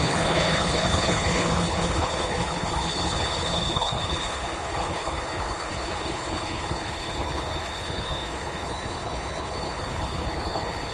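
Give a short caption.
Octocopter's eight electric motors and propellers buzzing steadily in flight.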